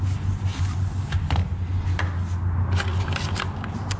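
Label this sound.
drill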